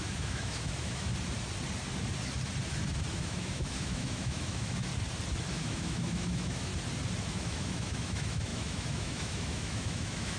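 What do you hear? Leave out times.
Wind buffeting the camera microphone.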